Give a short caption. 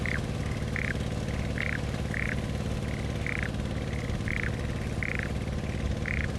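Yanmar YC950 walk-behind tiller's engine running steadily under load as it churns through a flooded rice paddy, slowly fading as it moves away.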